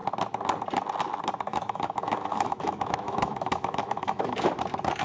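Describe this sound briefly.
A kinetic machine's roller chain and large rusty toothed wheel turning, a steady rapid metallic clatter of chain links and teeth.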